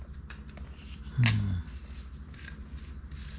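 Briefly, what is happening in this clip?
A small hand tool packing cement mortar into a hole under a broken floor tile.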